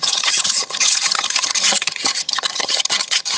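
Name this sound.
foil wrapper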